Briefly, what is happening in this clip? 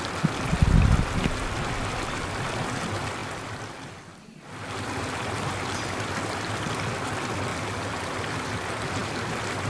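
Steady rushing hiss of running or falling water.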